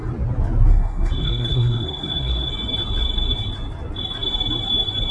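A high-pitched steady beep sounds twice: a long tone of about two and a half seconds, then after a short break a second tone of just over a second.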